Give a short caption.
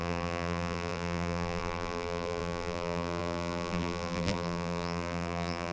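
Escorts Digmax backhoe loader's diesel engine running steadily while the machine works earth, its pitch rising and falling as the hydraulics take load.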